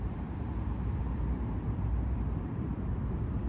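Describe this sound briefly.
Road traffic passing on a multi-lane street.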